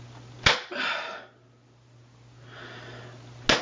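Two sharp hand claps about three seconds apart, each followed by a short rushing hiss.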